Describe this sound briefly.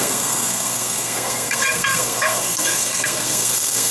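Sauce of capers, shaved garlic, basil and green onions with lemon vinaigrette sizzling steadily in a hot pan.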